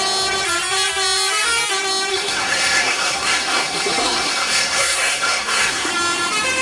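Truck's multi-tone air horn playing a tune, its notes stepping up and down in one unbroken run that cuts off sharply at the end.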